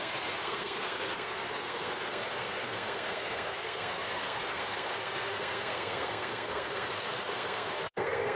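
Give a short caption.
Small waterfall cascading down over boulders into a rocky pool: a steady, unbroken rush of falling water.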